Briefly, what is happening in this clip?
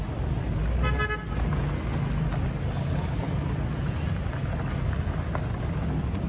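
Road traffic passing close by on a rough dirt road.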